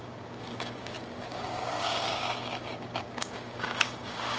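Craft knife blade drawn along a plastic ruler, slicing through paper plans and 3 mm Depron foam with a scraping rasp. Near the end come a few sharp clicks and taps as the plastic ruler is lifted and moved, the loudest about four seconds in.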